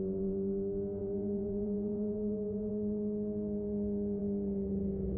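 2022 Kawasaki ZX-25R's 250 cc inline-four running at steady revs through an aftermarket DX Generation Pro Race exhaust with the dB killer removed. The note rises slightly, then eases back, with a brief wobble near the end.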